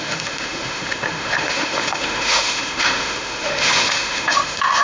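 Oil heating in a square pan over a wood fire, starting to sizzle, with scattered sharp pops and crackles from spitting oil and burning wood. A quick cluster of pops comes near the end.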